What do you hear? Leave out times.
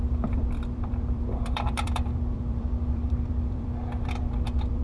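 Hand ratchet and socket loosening bolts: scattered sharp metallic clicks and clinks.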